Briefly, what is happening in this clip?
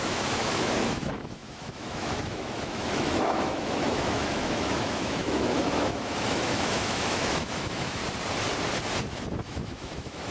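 Hurricane winds and rain blowing in strong gusts, with wind buffeting the microphone. The level swells and drops with each gust.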